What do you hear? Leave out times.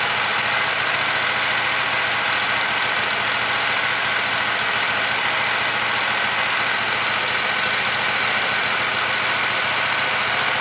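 Wood-Mizer LT15 band sawmill's gasoline engine running steadily.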